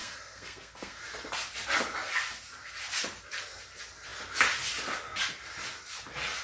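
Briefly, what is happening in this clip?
Kickboxing sparring: gloved punches and kicks landing as sharp thuds at irregular intervals, three of them loud.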